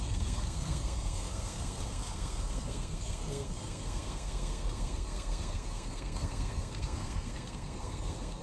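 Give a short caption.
Wind-driven rain from a hurricane beating on a moving car, mixed with tyre and road noise, heard from inside the cabin as a steady, dense noise that is heaviest at the low end.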